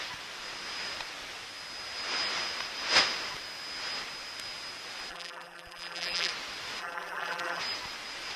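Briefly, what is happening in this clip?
Shortwave receiver hissing with static on a frequency left empty after the broadcaster signed off.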